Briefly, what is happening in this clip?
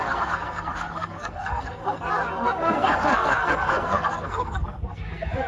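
A group of women laughing together, many voices overlapping.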